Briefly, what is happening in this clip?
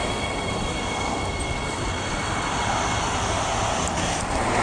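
Three-car Transperth electric train pulling away from the platform, its steady high whine fading as it moves off.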